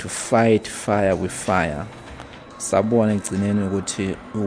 Park Station, Johannesburg, South Africa - Sophia Town...
clipping from the original recordings for what became the radio piece LONG WALK abridged.
7 March, ~12:00